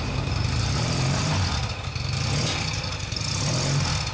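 Yamaha 650 air-cooled parallel-twin motorcycle engine idling, with small shifts in revs and a slight rise in engine speed about four seconds in.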